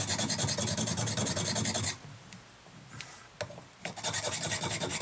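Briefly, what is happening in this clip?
A red-lacquered wooden fork being hand-sanded over its repaired crack with a small abrasive, in fast back-and-forth rubbing strokes.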